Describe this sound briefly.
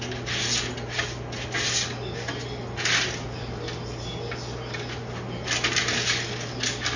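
Cat scratching and digging in the litter of a plastic toilet-training tray set in a toilet bowl.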